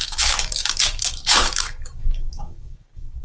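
Foil trading-card pack wrapper crinkling as the pack is torn open and the cards are slid out, in dense rustles for about two seconds, then a few faint clicks of card handling.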